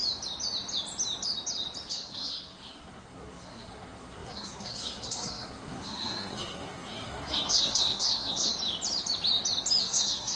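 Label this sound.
birds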